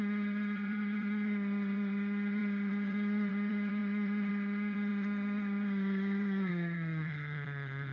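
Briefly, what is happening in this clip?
RC airplane's motor and propeller running at close range from the onboard camera.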